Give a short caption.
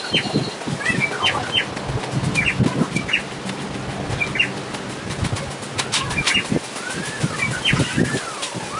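Birds chirping.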